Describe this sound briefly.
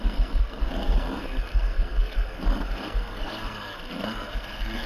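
Dirt bike engine revving up and down again and again while riding a rocky trail, heard from a helmet camera, with heavy irregular low thumping of wind and bumps on the microphone.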